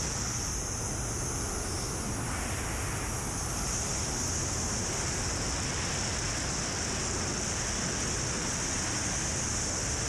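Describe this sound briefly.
Loud, steady wind roar from the rushing airflow over a camera in wingsuit freefall.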